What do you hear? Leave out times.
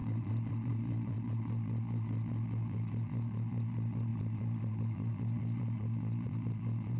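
Honda 50 hp four-stroke outboard motor running steadily at speed while towing, with the rush of the boat's wake and spray.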